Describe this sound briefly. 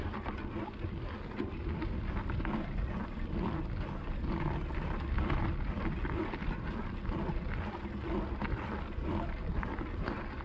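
Mountain-bike tyres rolling over a loose gravel track: a steady crunching noise with many small clicks and rattles.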